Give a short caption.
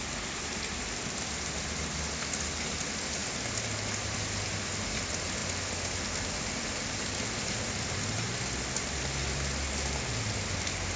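Rain falling steadily as an even hiss.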